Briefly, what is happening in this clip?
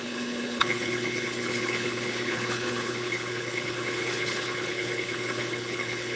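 Electric potter's wheel motor running with a steady hum.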